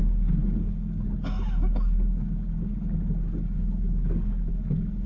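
A boat's outboard motor runs steadily at trolling speed, with wind on the microphone. A short voice sound, like a cough or grunt, comes about one and a half seconds in.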